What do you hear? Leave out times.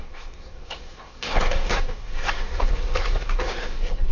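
Scattered light clicks and knocks from handling the stripped Carcano rifle's barrel and receiver in a plastic gun cradle, with low bumping rumble between them.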